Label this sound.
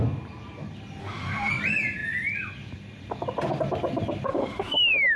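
rooster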